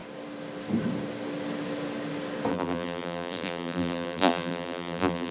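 Black weight plates being set onto the top board of a cheese press, giving a few sharp knocks (one just after the start, more about four and four and a half seconds in), over a steady low hum.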